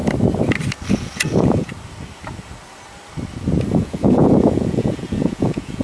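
Wind buffeting the microphone in irregular gusts, with a low rumble. It drops away briefly about halfway through, then returns stronger.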